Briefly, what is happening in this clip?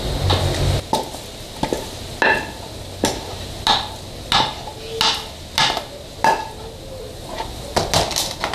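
A spoon scraping and knocking against a metal pan as thick peanut milk fudge is scraped out into a metal baking tray.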